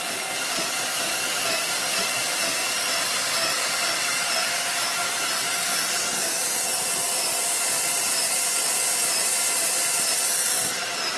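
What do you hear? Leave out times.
Articulated Wheel Horse 4x4 tractor's belt drive and transmission running on their first test: a steady mechanical whirring with a whine. It grows louder and hissier past the midpoint.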